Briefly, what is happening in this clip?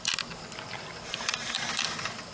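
Pearls clicking against one another and against the mussel shell as fingers pick them out of the wet flesh of an opened freshwater mussel, with soft wet squishing.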